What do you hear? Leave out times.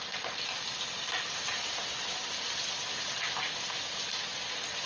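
Flour-coated chicken breast pieces deep-frying in oil at about 180 °C: a steady sizzling crackle.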